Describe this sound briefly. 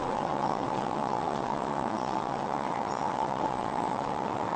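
Steady outdoor background rush, even throughout, with a few faint, short, high bird chirps scattered through it.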